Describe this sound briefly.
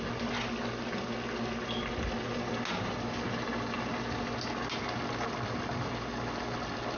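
Chicken and vegetables bubbling and sizzling steadily in a pot.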